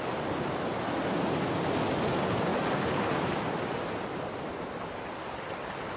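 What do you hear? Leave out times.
Sea surf: waves breaking and washing in, a steady rush of water that swells and fades in slow surges.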